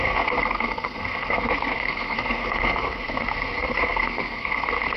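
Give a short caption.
Small waves lapping and splashing against the plastic hull of a moving kayak, with paddle splashes and a few sharper knocks.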